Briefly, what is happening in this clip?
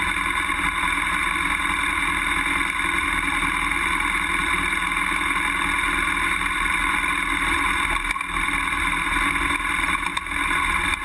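BMW F800GS parallel-twin engine running steadily under load as the motorcycle climbs a steep grassy slope.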